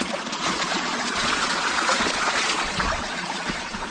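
Shallow creek running and trickling over stones, with footsteps on gravel and rock.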